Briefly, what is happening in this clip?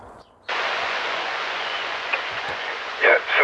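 2-metre FM transceiver's speaker receiving another station's reply.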